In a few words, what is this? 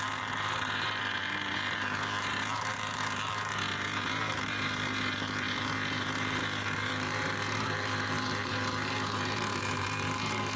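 boat engine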